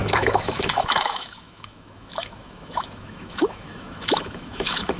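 Soft handling rustles and a sharp click, then small water plinks and drips at intervals of about half a second to a second.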